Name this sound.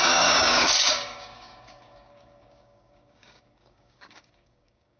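cordless drill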